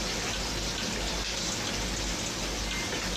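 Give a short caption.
Chicken pieces frying in plenty of hot oil: a steady sizzle full of small crackles and pops.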